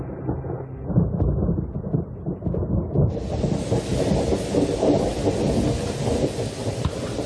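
Thunderstorm: thunder rumbling low and continuously. About three seconds in, the hiss of heavy rain comes in suddenly and carries on with the rumble.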